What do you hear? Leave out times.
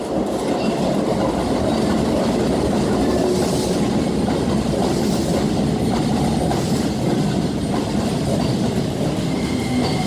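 Keikyu electric commuter train arriving at a platform.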